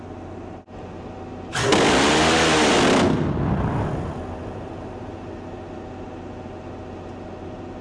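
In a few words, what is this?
rotary cannon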